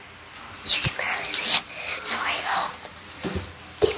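A girl whispering close to the phone's microphone, starting about a second in, with a soft bump near the end.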